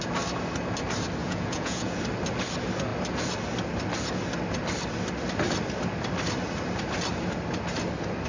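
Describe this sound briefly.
KS-1000D two-lane automatic T-shirt bag making machine running in production.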